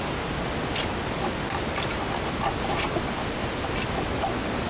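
A few faint, light clicks of small metal parts of a Shimano Corsair 400 fishing reel being handled during reassembly, over a steady low hiss.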